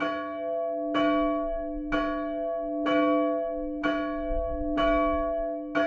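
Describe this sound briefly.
Small bronze church bell tuned to about C-sharp (cis²), 188 kg and 680 mm across, cast by the Fischer brothers of Trnava in 1939, swinging alone and ringing.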